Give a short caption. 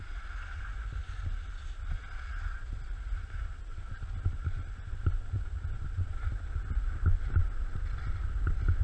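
Wind rumbling and buffeting on the microphone of a camera carried by a moving skier, over the steady hiss of skis sliding on groomed snow.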